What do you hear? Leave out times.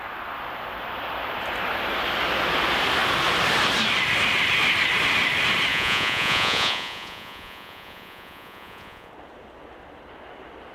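A passenger train passing at speed.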